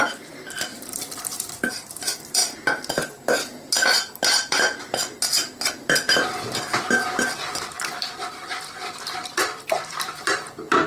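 Spatula stirring thick curry sauce in a metal saucepan: irregular scrapes and clinks of the utensil against the pan.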